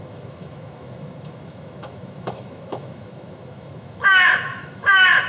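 Crow cawing twice near the end, two loud harsh caws under a second apart, over a faint steady low rumble of distant aircraft.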